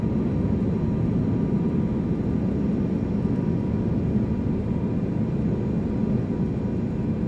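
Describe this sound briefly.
Steady cabin noise of a small jet airliner on approach, heard from a seat over the wing: the engines and rushing air make a constant low drone, with a faint steady whine above it.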